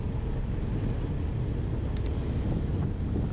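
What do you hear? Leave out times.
Wind buffeting the microphone of a camera mounted on a moving bicycle, a steady, loud low rumble.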